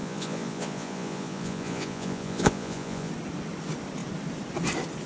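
A few faint, short clicks and taps over low room hiss, from hands handling and pressing down small pieces of grit traction tape on the perch platform; the sharpest click comes about midway.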